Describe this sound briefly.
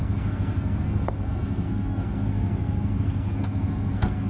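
A steady low hum with a faint even background noise, broken by a few isolated faint clicks.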